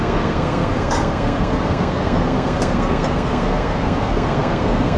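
Steady low rumbling background noise, with a few light metallic clinks as an aluminium bowl and pot lid are handled: one about half a second in, one about two and a half seconds in, and one near the end.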